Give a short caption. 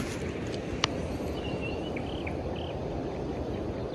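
Steady outdoor background hiss.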